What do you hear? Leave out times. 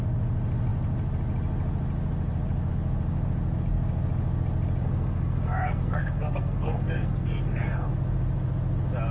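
Semi truck's diesel engine running steadily at highway speed, heard from inside the cab as a loud, even low drone.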